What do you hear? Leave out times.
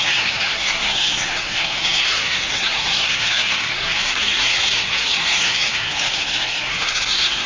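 Painted stork chicks begging for food at the nest: a continuous chorus of many short, high calls from the hungry young.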